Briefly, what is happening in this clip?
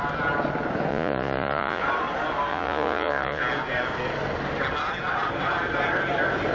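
AH-64D Apache attack helicopter in display flight.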